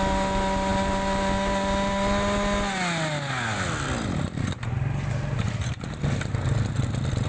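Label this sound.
brush cutter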